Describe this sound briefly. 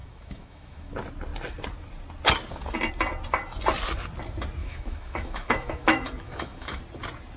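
Hydraulic quick couplers and hose fittings on a tractor front loader being worked by hand: a run of sharp metallic clicks, clanks and knocks at irregular intervals, with a few short scraping or rustling noises.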